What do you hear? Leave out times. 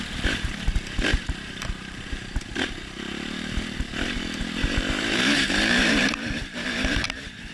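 Suzuki RM-Z four-stroke single-cylinder motocross engine revving hard and dropping off again and again as the bike is ridden around a dirt track, the pitch climbing with each pull. Clattering and knocks from the bike over the rough ground run under it.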